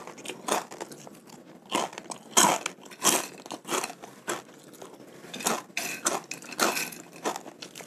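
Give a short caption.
Crispy fried macaroni snack being bitten and chewed: an irregular run of sharp, crisp crunches.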